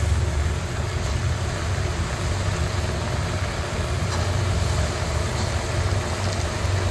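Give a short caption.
Gram-flour pakoras frying in hot mustard oil, a steady sizzle.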